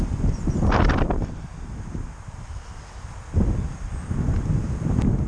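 Wind buffeting the camera's microphone in uneven gusts, with a brief louder noise about a second in.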